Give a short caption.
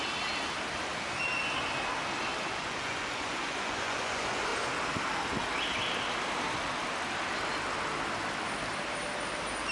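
City street traffic: the steady noise of passing cars and scooters.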